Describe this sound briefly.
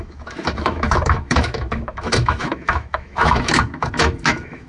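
Irregular knocks, clunks and scrapes of a 12-volt portable air compressor being handled and shifted into place on its mount.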